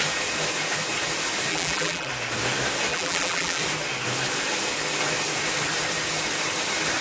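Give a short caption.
Electric mixer grinder running steadily, its steel jar blending lemon halves with sugar and water, with a low motor hum under the noise of the blades.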